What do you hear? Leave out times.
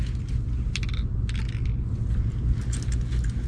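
Aerosol spray paint cans hissing in short bursts through stencils.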